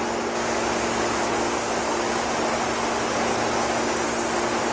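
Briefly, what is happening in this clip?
Steady rushing air with a low, even hum, overlaid by the hiss of a compressed-air paint spray gun spraying an aircraft wing.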